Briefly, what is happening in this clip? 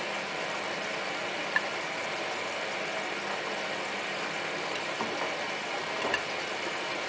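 Hotpoint Ultima WT960 front-loading washing machine turning its drum during the first rinse: a steady mechanical whir of the motor and tumbling wet laundry, with a few light clicks and knocks.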